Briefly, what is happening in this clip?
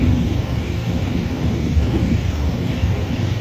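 Low, steady rumble of jet airliner engines on the runway, with a faint steady hum.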